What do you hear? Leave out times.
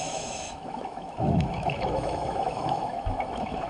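Scuba diver breathing through a regulator underwater, heard through a GoPro's waterproof housing: a muffled steady wash with short hissing inhalations and louder surges of bubbling exhalation.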